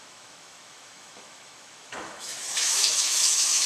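Bathtub faucet turned on about halfway through, water gushing loudly and steadily into the tub as the fixture is tested to see that it works.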